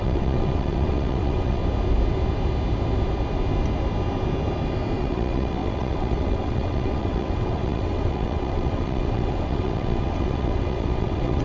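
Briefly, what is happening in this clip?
Boeing 747-400 flight-deck noise with the jet engines at idle.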